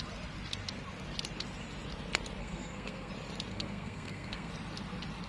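Charcoal fire crackling under skewered fish tikka, with sharp irregular pops over a steady low rumble.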